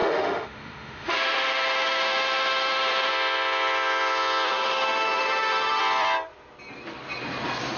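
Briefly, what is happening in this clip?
Nathan air horns on EMD F40PH diesel locomotives sounding their chord.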